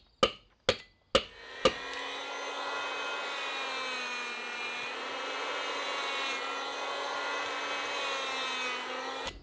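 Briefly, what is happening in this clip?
A hand adze chops into the hull timber of a wooden boat, fairing the back rabbet.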